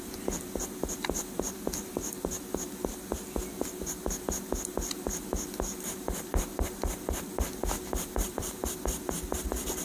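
Oil pastel rubbing on drawing paper in quick, even colouring strokes, about four to five a second, heaviest around six and a half seconds in.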